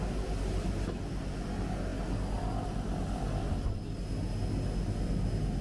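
Turboprop engine and propeller of a de Havilland Canada DHC-6 Twin Otter floatplane running steadily as it taxis on the water, heard as a low drone from inside the cabin.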